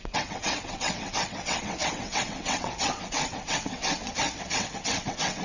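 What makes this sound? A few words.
grater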